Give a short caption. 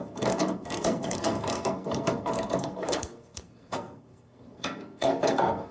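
Hand ratchet wrench clicking in quick runs as it loosens the skid-shoe bolts on a snow blower's auger housing.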